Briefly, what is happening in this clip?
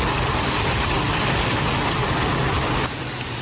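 Steady rushing of a stream flowing over a small concrete weir.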